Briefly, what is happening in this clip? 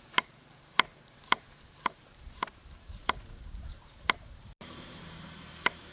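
Cleaver slicing garlic cloves on a wooden chopping block.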